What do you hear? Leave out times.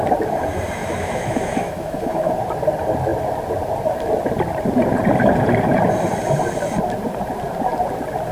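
Scuba diver breathing through a regulator, recorded underwater.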